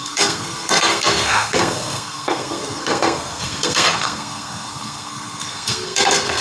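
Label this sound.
spatula stirring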